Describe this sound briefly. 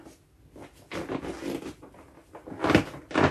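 Inflatable vinyl parrot swim ring being squeezed and pressed as it deflates.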